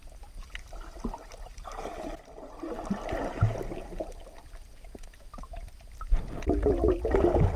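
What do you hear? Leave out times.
Muffled underwater water noise picked up by a camera held under the sea.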